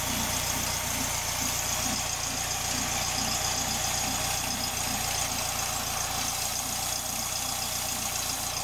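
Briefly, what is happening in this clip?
Air-cooled flat-four engine of a 1967 VW Beetle idling steadily at about 850 rpm, freshly set with the carburettor's idle-speed and mixture screws.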